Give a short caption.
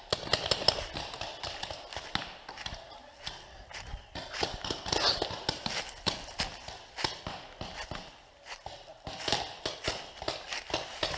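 Footsteps running and scrambling through dry fallen leaves: an irregular run of crunches and thuds.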